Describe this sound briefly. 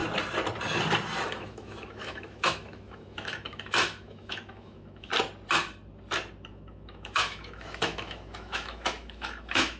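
Hard plastic toy skid-steer loader being handled and pushed on a tabletop.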